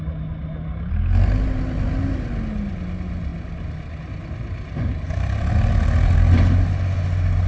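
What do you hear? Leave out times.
Diesel engines of a backhoe loader and a stuck tractor running together, one revving up and falling back in about five surges under load over the steady run of the other, as they strain to free the tractor-trailer from the river water.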